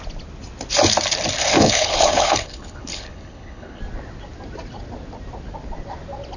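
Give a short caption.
Large raw lamb carcass being handled and shifted on a wooden cutting board: irregular knocks, wet slaps and rustling.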